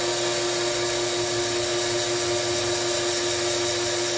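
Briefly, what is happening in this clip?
A small electric motor hums steadily with a high whine.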